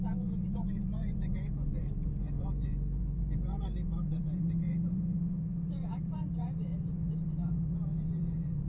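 Lamborghini engine droning steadily, heard from inside the cabin while driving, with a brief shift in pitch about halfway through.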